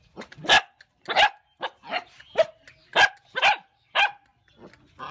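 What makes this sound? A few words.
dog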